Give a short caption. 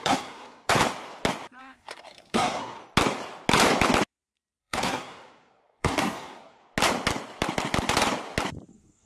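Several M18 9mm pistols firing at once from a firing line.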